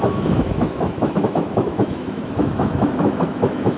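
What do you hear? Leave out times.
Sydney Trains K-set double-deck electric train pulling into the platform close by, its wheels clacking in a rapid, uneven run over the rail joints above a steady rumble.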